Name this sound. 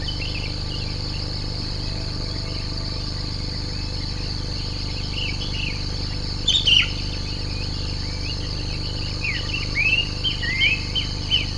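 birds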